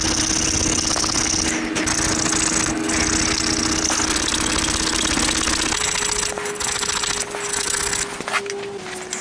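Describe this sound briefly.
Needle file rasping back and forth in rapid strokes in the tang slot of a metal knife guard clamped in a vise.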